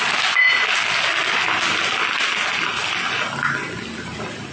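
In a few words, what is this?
frying oil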